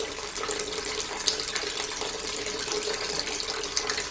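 Steady pouring and trickling of liquid with small splashes: milk poured from a carton into a water-filled Lego maze. The sound runs on unchanged after the pouring stops.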